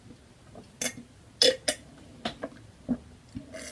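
Gulps of milk swallowed from a mug: a run of short, separate swallowing sounds, loudest at two quick gulps in a row a little before the middle.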